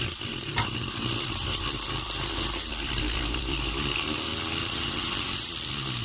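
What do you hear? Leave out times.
Pen-style high-speed rotary grinder with a small burr cutting the hardened filler in the intake valve port of a Piaggio Ciao moped's aluminium crankcase.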